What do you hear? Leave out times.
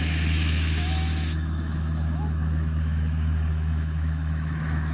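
Single-engine piston tow plane running at idle.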